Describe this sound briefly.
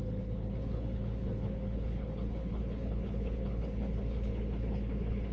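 Heavy earthmoving machinery's diesel engine running steadily with a deep hum, the note wavering slightly, and faint scattered clicks and clanks over it.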